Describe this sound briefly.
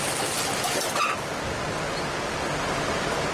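Large drum fan running, a steady rushing of air that switches on just as the sound begins, with a few scattered light clicks and knocks over it.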